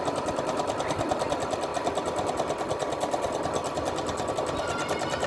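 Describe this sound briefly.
Brother LX27NT electric home sewing machine running fast, stitching along a folded fabric edge.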